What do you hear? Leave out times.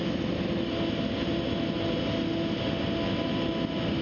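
Kobelco SK250 long-reach excavator's diesel engine and hydraulics running steadily as it works, heard from inside the cab.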